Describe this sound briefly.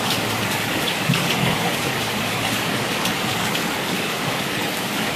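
Steady rain falling on a puddle and wet pavement, a constant hiss with individual drops ticking through it.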